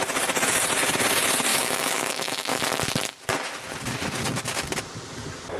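Duck-shaped novelty fountain firework going off in a hissing shower of rapid crackling, loudest for the first three seconds. A single sharp pop comes about three and a half seconds in, and fainter crackling follows.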